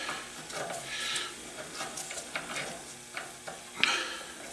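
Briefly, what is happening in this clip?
Steel compressor valve parts clinking, knocking and scraping as they are handled and worked on bolts in a bench vise.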